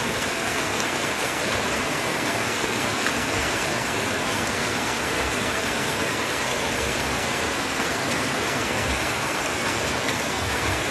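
Heavy rain falling steadily on forest foliage, an even hiss with no let-up, with a few soft low thuds scattered through it.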